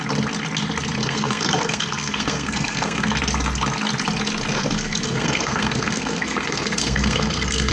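Water running from the drain valve under a steam boiler's float-type low-water cutoff and splashing into a bucket, a steady pour with small splashes. This is a flush to clear mud from cutoff piping that seems partly plugged.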